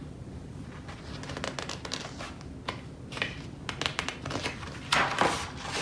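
Picture book pages being handled and turned: a run of soft paper rustles and crinkles that starts after a second or so and is loudest near the end.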